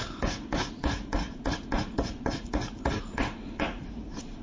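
Scratch-off lottery ticket being scratched: short, rapid rasping strokes, about four a second, scrape the coating off the card on a hard tabletop. The strokes stop about four seconds in.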